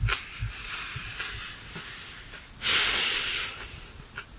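A person chewing a mouthful of unpeeled banana: a few soft chewing thuds at first, then a loud breath out through the nose lasting about a second, about three seconds in.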